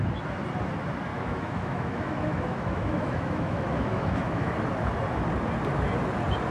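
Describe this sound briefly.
Outdoor crowd and traffic ambience: distant voices over a steady rumble of noise.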